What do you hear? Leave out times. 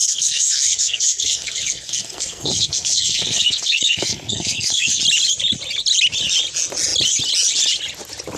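A flock of budgerigars chattering and warbling nonstop, a dense mass of overlapping chirps that dips briefly a few times.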